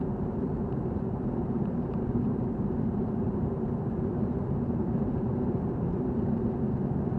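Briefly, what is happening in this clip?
Car driving, heard from inside the cabin: a steady drone of engine and tyre noise on the road, with a few faint ticks.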